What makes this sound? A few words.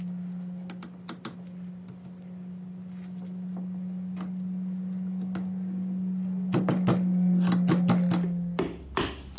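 mallet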